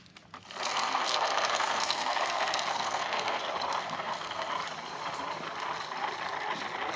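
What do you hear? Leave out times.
Hand-cranked broadcast seed spreader being cranked steadily, its gears whirring and rattling as seed scatters onto dry leaves.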